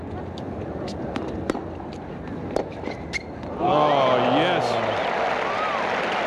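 Tennis ball struck by rackets in a rally: single sharp pops about a second apart over a low crowd murmur. About three and a half seconds in, the crowd breaks into loud cheering and shouts that run into applause.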